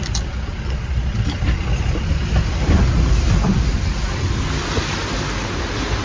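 A motor vehicle running, with a heavy low rumble that swells for a while midway and a few sharp clicks near the start.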